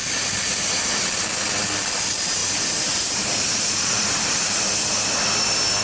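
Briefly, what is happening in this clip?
HAL ALH Mk III (Dhruv) helicopter running with its rotor turning, its twin Shakti turboshaft engines giving a loud steady noise.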